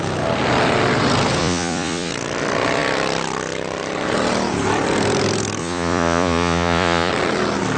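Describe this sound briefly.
Many cruiser motorcycles riding past in a parade.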